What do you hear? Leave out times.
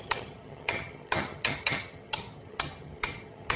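Hand hammer striking the top of a hot 10 mm square steel bar stood on end on the anvil, upsetting its heated bend into a sharp corner.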